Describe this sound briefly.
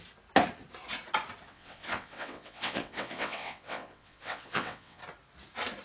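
Cardboard display being folded and fitted together by hand: the board scrapes and rubs against itself and against the table.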